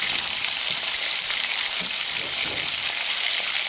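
Besan batter drops (boondi) frying in a pan of hot oil, a steady, even sizzle.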